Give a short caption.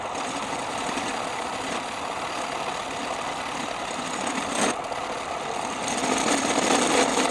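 Homemade belt-driven lathe running.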